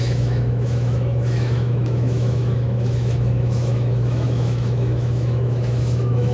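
A steady low hum with faint rustling of small craft items being handled.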